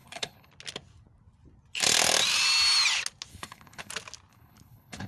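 Cordless impact wrench spinning a loosened lug nut off a truck wheel: one run of about a second and a half that winds down in pitch as it stops, with a few light clicks of the socket and nut around it.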